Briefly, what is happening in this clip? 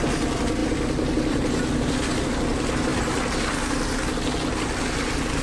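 Fish pump running steadily, a constant machine drone over a rushing hiss as anchovies and water gush out of its discharge hose.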